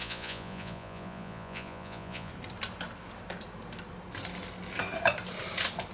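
Light metallic clicks and clinks from a stainless steel hand burger press being pushed down on ground beef and then lifted off, a few near the start and a denser run over the last two seconds.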